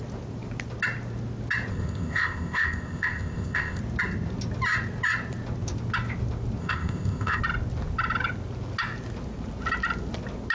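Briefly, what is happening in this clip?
3-inch copper-over-slate-and-asphalt turkey pot call, scratched with a striker, imitating a hen turkey in irregular runs of short, sharp notes.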